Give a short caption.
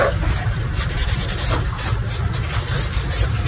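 Charcoal and fingertips scratching and rubbing on drawing paper in many quick short strokes, over a steady low hum.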